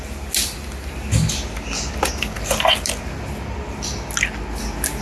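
Chilled female swimming crabs being handled in a box packed with ice: a few scattered light clicks and crunches of shell and ice and one soft thud, over a faint low hum.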